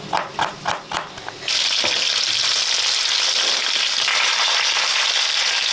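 A knife chopping red beets on a wooden cutting board, about seven quick even strikes. About one and a half seconds in this gives way to a steady sizzle of pork frying in its own juices in a cast-iron pan as sliced beets are scraped in.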